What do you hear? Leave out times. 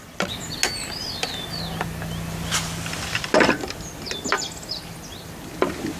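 Camping gear being handled and set down on a wooden table: a scattering of sharp knocks and clicks.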